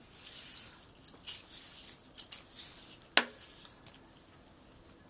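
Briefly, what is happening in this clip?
Light metal jingling and clinking of bangles on a moving wrist, in scattered bursts.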